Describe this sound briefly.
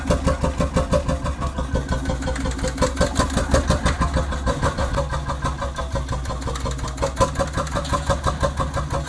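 Lanz single-cylinder hot-bulb two-stroke engine of an articulated steel-wheeled tractor running with a steady, rapid pop-pop beat while the tractor is driven slowly.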